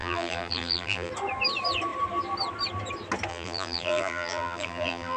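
Young chickens and quail calling inside a wire cage: a stream of short, high, falling peeps over softer, lower clucking calls, with one sharp click about three seconds in.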